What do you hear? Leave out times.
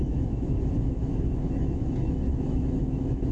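Airliner cabin noise on descent: a constant, loud roar of engines and rushing air with a steady hum running through it.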